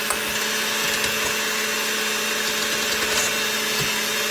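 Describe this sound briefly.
Electric hand mixer running steadily at a constant pitch, its beaters whisking an egg-and-milk mixture in a stainless steel bowl. A few short clicks sound over the hum.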